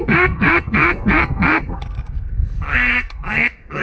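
Mallard duck call blown by a hunter: a loud descending run of about seven quacks, each lower than the last, then a pause and three more raspy quacks near the end, the hen-mallard calling used to bring ducks in to decoys.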